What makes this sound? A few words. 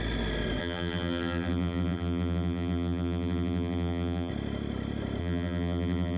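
motorcycle exhaust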